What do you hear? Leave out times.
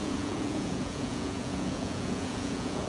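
Jet ski engine running steadily at speed, mixed with rushing water and wind noise on the microphone.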